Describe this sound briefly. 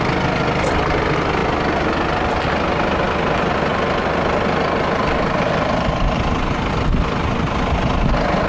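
A 2013 Audi A3's engine idling steadily.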